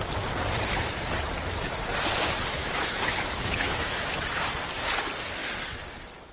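Water rushing and splashing along the hull of a Maxi 95 sailboat heeled over and under way in choppy water, with wind rumbling on the microphone. Louder surges of spray come about one and a half, two and a half and four and a half seconds in, and the sound fades out near the end.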